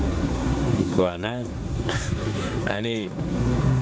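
A motor vehicle engine running close by, a steady low rumble, with a couple of short spoken murmurs over it.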